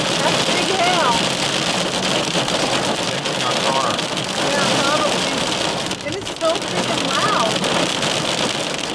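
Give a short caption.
Heavy rain mixed with hail pelting the roof and windshield of a car in a cloudburst, a loud, steady, dense patter heard from inside the cabin.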